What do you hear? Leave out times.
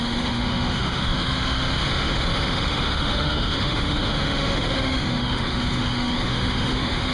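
Honda CB500 motorcycle engine heard from onboard, its pitch rising and falling as the rider eases off and opens the throttle through the bends, with a steady rush of wind noise.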